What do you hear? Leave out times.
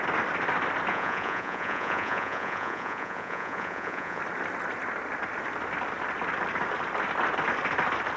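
A large crowd applauding steadily.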